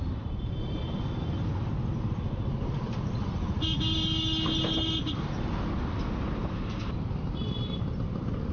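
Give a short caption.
Road traffic with a heavy, constant low rumble.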